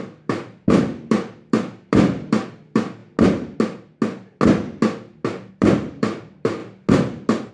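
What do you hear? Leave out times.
A steady percussion beat keeping time for a group drill.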